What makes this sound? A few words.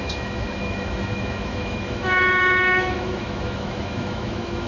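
train horn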